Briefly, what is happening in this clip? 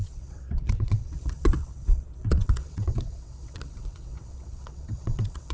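Typing on a computer keyboard: runs of sharp keystrokes in several short bursts.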